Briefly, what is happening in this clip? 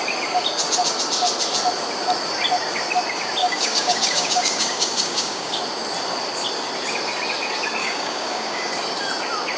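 Steady high drone of insects, with birds calling over it.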